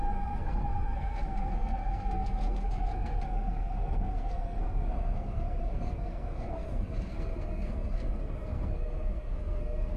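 Expo Line SkyTrain car running over low rail rumble. Its linear induction motor whine falls slowly and steadily in pitch as the train slows.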